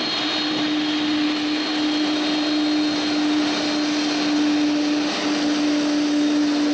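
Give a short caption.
Jet airliner's turbofan engines running loud and steady close by.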